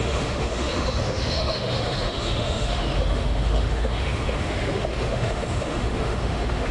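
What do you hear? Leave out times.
A small river trickling and pouring past an old wooden weir, a steady sound of running water.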